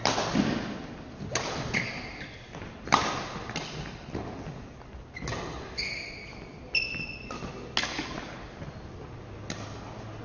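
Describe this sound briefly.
Badminton rally.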